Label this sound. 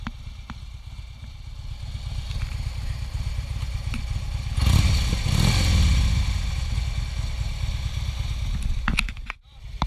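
motorcycle engine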